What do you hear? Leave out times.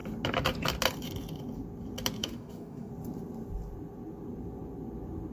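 Small sharp clicks and taps from hands handling small jewelry-making tools on a work surface.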